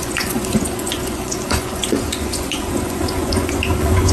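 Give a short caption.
Battered cauliflower pieces frying in oil in a stainless steel pan: a steady soft sizzle with scattered crackles.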